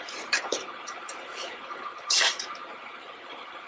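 Pages of a photobook turned by hand: light paper clicks and rustle, then one sharp paper snap about two and a half seconds in.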